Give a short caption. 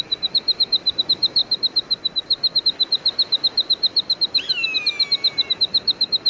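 Eagle giving about eight separate whistled calls, each sliding sharply downward in pitch. Under them runs a fast, even, high-pitched pulsing trill.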